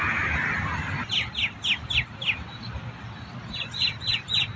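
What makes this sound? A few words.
bird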